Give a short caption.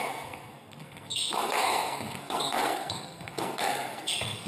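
Squash rally.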